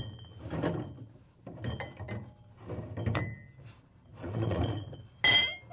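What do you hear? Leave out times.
Close-up rummaging inside a refrigerator: items are moved about and set down on the shelves in a steady string of clinks and knocks. Some clinks have a short glassy ring, and a few are sharper and louder than the rest.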